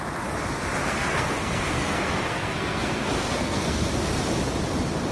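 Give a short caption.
Ocean surf breaking and washing up the beach, with wind on the microphone.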